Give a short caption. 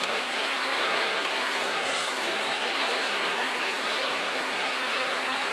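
Steady outdoor background noise: an even hiss with a faint low hum underneath and a few faint ticks.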